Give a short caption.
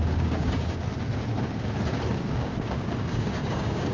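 Hail storm.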